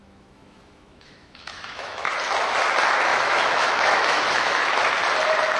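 Concert audience applause: after a short hush, a few claps start about one and a half seconds in and quickly build into steady, full clapping from the seated audience.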